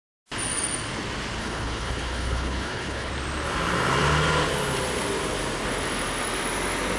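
Street traffic noise starting about half a second in, with a car driving past close by about four seconds in.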